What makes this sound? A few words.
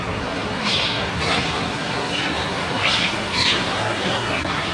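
animal call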